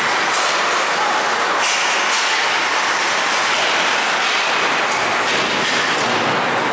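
Ice hockey game in progress in a rink: a steady rushing hiss, with a few short scrapes and clacks from skates and sticks on the ice.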